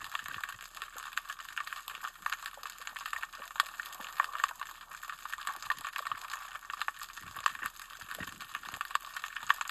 Juan-les-Pins, Antibes, France - Listening underwater
This is the sound underwater in a bay in Antibes where we snorkelled and swam. I don't know what all the tiny popping, crackling sounds are? Perhaps they are the sounds of tiny underwater creatures making bubbles under the water... barnacles perhaps? It sounds very alive and I think the splish at some point in the recording was made by a fish. It was lovely to stand in the sea at night and eavesdrop on all the life beneath its surface in the dark. Recorded in mono with just one hydrophone plugged into EDIROL R-09. Apologies for the handling noise when the tide dragged the microphone cable around, but editing this sound out ruined the rhythm of the waves, so I thought better to leave it in.
Provence-Alpes-Côte-d'Azur, France métropolitaine, European Union